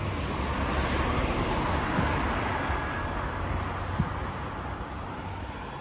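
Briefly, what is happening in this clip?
Street traffic.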